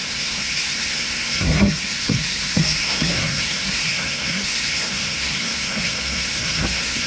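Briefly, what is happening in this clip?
Steady rushing hiss of water flowing through a lake's outflow structure.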